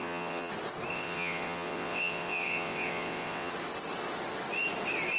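Forest ambience with small birds calling: short chirps in little groups every second or so, some lower and some higher and thinner, over a soft steady hiss.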